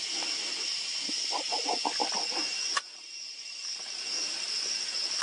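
Forest ambience with a steady high-pitched insect drone. About one and a half seconds in comes a quick run of about seven low notes, like a bird calling. Two sharp clicks follow, one near the middle and one near the end, and the background drops after the first.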